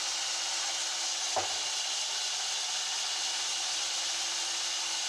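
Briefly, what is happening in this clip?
Sawmill band saw cutting lengthwise through a heavy timber beam as it is fed along the table: a steady, loud hiss of the blade in the wood.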